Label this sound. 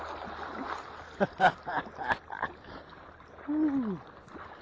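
fish splashing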